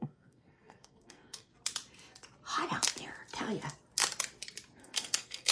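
Crinkling plastic packaging and a run of short, sharp clicks as a small packaged car air freshener is handled and picked at to open it.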